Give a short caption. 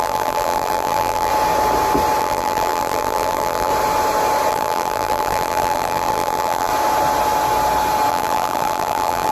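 Hair dryer running steadily: a constant rush of blown air with a steady whine from its motor.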